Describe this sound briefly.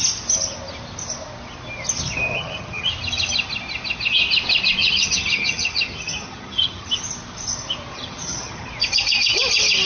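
Small songbirds chirping and singing, with bursts of rapid, even trills.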